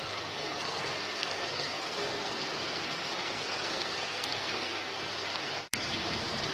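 Mutton karahi sizzling steadily as the meat and gravy fry in oil over full heat, at the bhuna stage where the water is being cooked off. The sound cuts out for an instant with a click near the end.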